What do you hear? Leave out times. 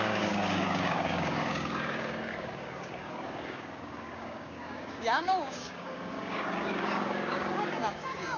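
A single-engine propeller aerobatic plane flying a display overhead.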